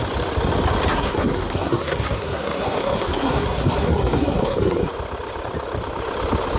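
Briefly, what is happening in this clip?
Vehicle driving slowly along a rough dirt track, its engine running and body rumbling.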